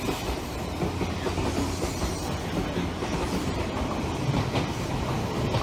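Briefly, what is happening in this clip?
A passenger train passing close by, its wheels clicking over the rail joints in a fast, steady run of clatter.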